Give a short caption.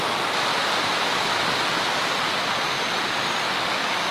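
Heavy rain falling steadily.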